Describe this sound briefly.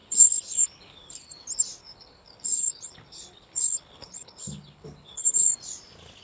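Wren nestlings begging.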